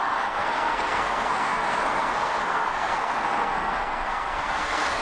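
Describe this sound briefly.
Steady outdoor roar of vehicle and aircraft engine noise at an airfield.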